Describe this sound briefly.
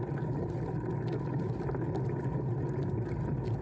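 Time ADHX gravel bike ridden on a dirt and gravel trail, heard from a camera mounted on the bike: a steady rumble of wind and tyres rolling over gravel, with scattered small clicks.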